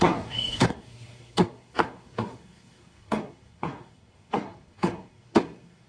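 A cleaver chopping raw chicken into pieces on a wooden log chopping block: about ten sharp, loud chops, a little under two a second, each with a short ring from the wood.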